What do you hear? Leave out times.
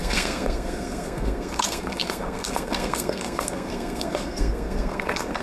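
A dog chewing and crunching on a piece of raw pig skin, with many sharp bites and crunches.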